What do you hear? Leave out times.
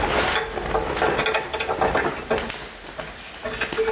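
Molten cast iron pouring from a crucible into a sand mould and spilling onto the wooden plank beneath, which bursts into flame: a dense, irregular crackling and sizzling.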